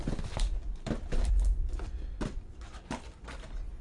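Cardboard trading-card hobby boxes being handled on a tabletop: a series of irregular light knocks and scuffs as the boxes are shifted and one is lifted, over a low rumble.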